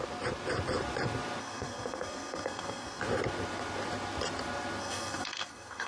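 Turned steel parts and metal swarf being handled on a wooden bench: scattered light clicks and rustles, with one sharper click about five seconds in, over a faint steady hum.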